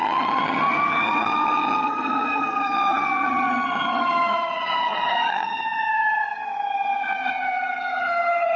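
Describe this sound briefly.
Sirens of two fire trucks wailing together, each cycle a quick rise and a long slow fall, the two cycles out of step.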